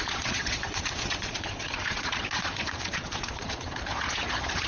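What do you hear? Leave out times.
Irregular wet splatting and pattering clicks.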